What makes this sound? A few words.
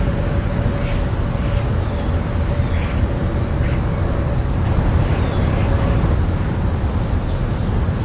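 road traffic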